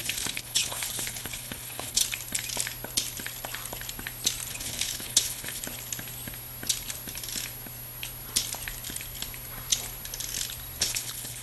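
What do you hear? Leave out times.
A pneumatic LEGO Technic frog toy working.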